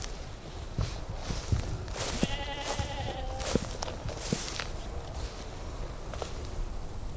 Dorset AONB, Dorchester, Dorset, UK - Walking and sheep talking
Sounds collected whilst walking in a field along the South Dorset Rigdeway. Recorded during a seasonal sound walk, a project run by DIVAcontemporary.
August 2014